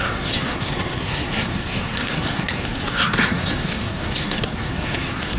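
Spoon stirring cut star fruit with salt and chilli in a small ceramic bowl: faint scattered clicks and taps of the spoon against the bowl, one a little louder about halfway through.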